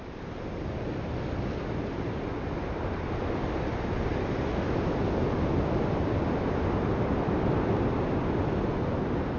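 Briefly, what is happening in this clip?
Ocean surf breaking and washing up a sand beach.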